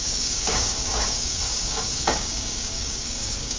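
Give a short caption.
Food sizzling steadily in a hot soup pot.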